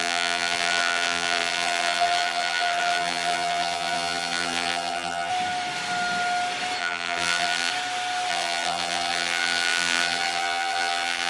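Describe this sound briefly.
A Shark vacuum cleaner running with a steady high whine over a hiss as it sucks up fine dust.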